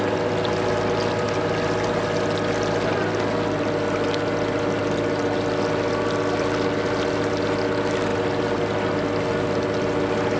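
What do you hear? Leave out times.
An engine running steadily, a constant multi-toned hum over a wash of noise.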